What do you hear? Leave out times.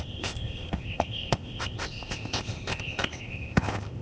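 A cleaver chopping and shaving the husk of a young green coconut: many sharp chops at an uneven pace. Birds chirp steadily behind it.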